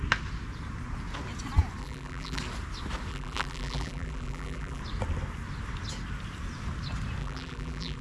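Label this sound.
outdoor ambience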